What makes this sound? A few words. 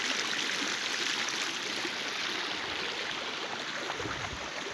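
stream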